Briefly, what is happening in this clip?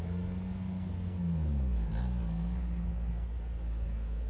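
Off-road vehicle's engine running steadily while driving.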